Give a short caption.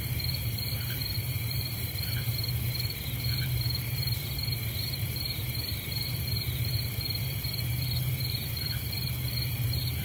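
Night-time insect chorus, crickets trilling steadily at several pitches at once, over a low steady hum.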